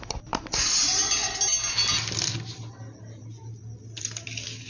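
Sharp metallic clicks and clinks of locking pliers and small metal model parts being handled, with stretches of hissing rustle.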